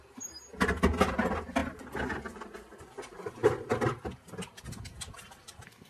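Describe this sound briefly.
Plastic wheelie bin being wheeled on its two wheels over paving and pavement.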